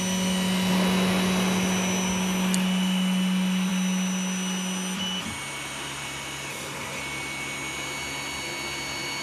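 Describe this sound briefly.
Tevo Tornado 3D printer's stepper motors whining at a steady pitch as the print head traverses a long bridging move.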